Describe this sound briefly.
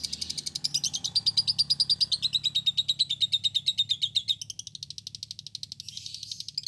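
Fischer's lovebird giving its long, fast chattering call ('ngekek').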